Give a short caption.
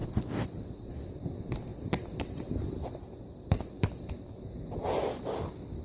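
Light taps and clicks of small plastic toy figurines being hopped and set down on carpet and cardboard, with soft handling rustle, irregular throughout.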